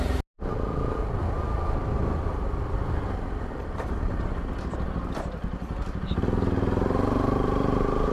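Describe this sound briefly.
Motorcycle engine running while riding.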